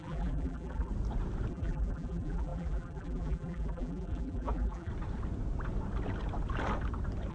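Wind buffeting the microphone over water slapping against a small aluminium boat's hull, with scattered small clicks and knocks. A brief louder rush about six and a half seconds in.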